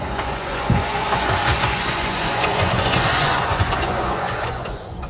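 An OO gauge Hornby Class 153 DMU model running around the track: its small electric motor whirs and its wheels rumble over the rails. The sound swells around the middle and eases off near the end.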